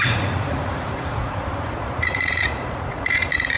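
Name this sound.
turkey call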